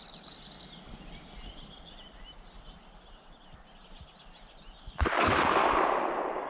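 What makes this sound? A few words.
gunshot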